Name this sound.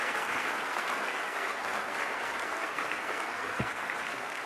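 applause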